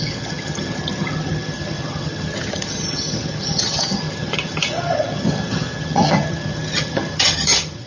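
Water poured into a kadhai of onion-tomato gravy and stirred with a metal spoon. The spoon knocks against the pan a few times in the second half, loudest as a quick pair near the end.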